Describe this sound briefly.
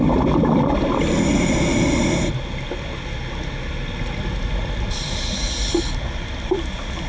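Scuba diver breathing through a regulator underwater.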